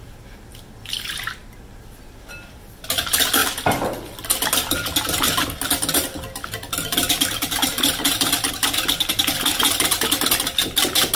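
Milk poured into a glass mixing bowl about three seconds in, then a wire whisk beating it with egg: rapid, rhythmic strokes of the whisk against the glass that grow steadier toward the end.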